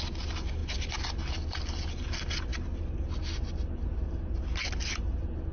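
Paper coin-roll wrappers crinkling and rustling as fingers pinch and fold back the crimped ends of half-dollar rolls, with scattered light clicks, over a steady low hum of the car cabin.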